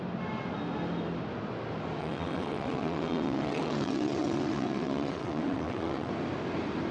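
Busy city road traffic: car and motorcycle engines running and tyres on the road in a steady wash, swelling about three and a half seconds in as a vehicle passes close.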